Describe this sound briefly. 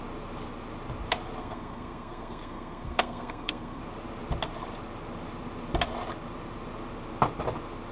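Scattered light taps and clicks of card stock and craft tools being handled and set down on a tabletop, over a steady background hum.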